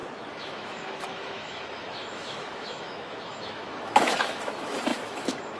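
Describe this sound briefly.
Rustling and small knocks of a handbag being rummaged and its contents handled, over a steady outdoor background hiss.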